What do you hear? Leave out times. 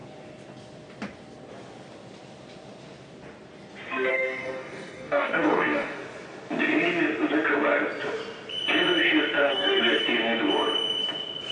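Voices on a metro platform with closed-off platform doors.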